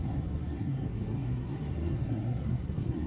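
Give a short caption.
Boeing 737 jet engines heard from inside the cabin while climbing after takeoff: a loud, steady rumble with faint, steady high tones above it.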